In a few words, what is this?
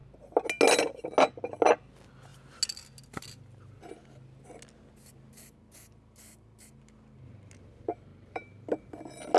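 sandpaper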